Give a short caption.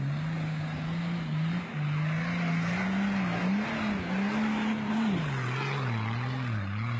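Off-road 4x4's engine revving hard and unevenly on a steep loose-dirt climb.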